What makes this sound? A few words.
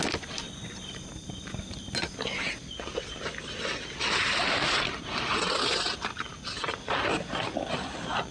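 camp table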